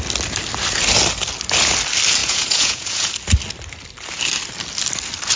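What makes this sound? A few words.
dry leaves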